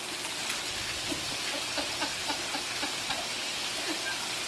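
Pool wall water jets spraying into the pool, a steady sound of falling and splashing water, with a run of small plops through the middle.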